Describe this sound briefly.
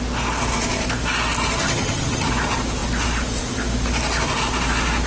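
Extra-fine nib of a Faber-Castell Hexo fountain pen scratching across drawing paper in many short, quick strokes.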